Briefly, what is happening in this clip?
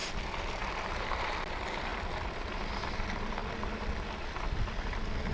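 Wind buffeting the microphone, with road noise, while riding an electric bike.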